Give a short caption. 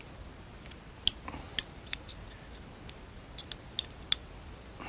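Screwdriver tip clicking against a small metal enclosure as rubber grommets are pushed into its punched holes: a dozen or so light, sharp clicks at irregular intervals, some in quick pairs.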